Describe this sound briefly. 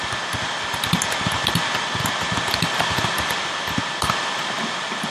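Scattered computer keyboard and mouse clicks, a few sharp taps in small clusters, over a steady background hiss.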